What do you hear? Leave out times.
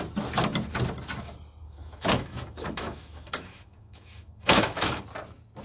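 Irregular hard plastic knocks, clicks and clunks as a 1997 Ford F150's headlight assembly is pried and worked loose from its mounting.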